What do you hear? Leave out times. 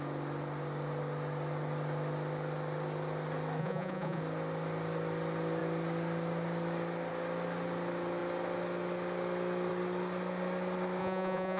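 Diesel pickup truck under full load pulling a weight-transfer sled.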